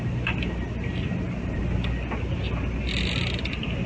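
Jet airliner passing high overhead: a distant, steady low rumble, with faint clicks and a brief rustle about three seconds in from the camera being handled.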